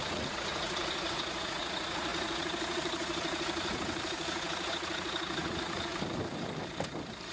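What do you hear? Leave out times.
Mercedes-Benz 4031 dump truck's diesel engine idling steadily.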